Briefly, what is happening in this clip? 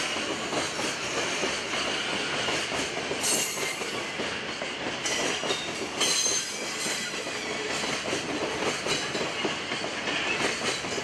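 Container wagons of a departing freight train rolling past, their wheels clattering steadily over the rail joints.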